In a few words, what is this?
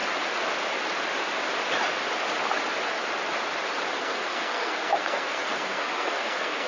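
stream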